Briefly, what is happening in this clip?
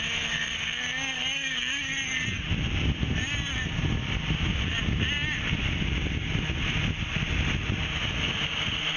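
Radio-controlled model motors running steady and loud, a high-pitched drone over gusty wind rumble on the microphone.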